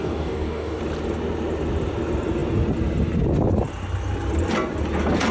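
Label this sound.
engine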